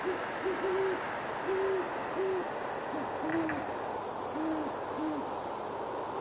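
A pair of great horned owls hooting back and forth: a run of about five deep hoots, then an answering run of four slightly lower hoots. A steady background hiss sits under them.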